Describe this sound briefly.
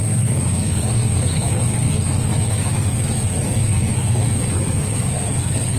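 Steady low drone of a distant motor, with a constant high-pitched whine above it.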